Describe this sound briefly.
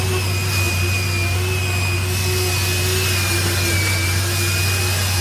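Construction machinery running steadily on a concrete slab pour: a deep hum under steady high-pitched whining tones that waver slightly in pitch.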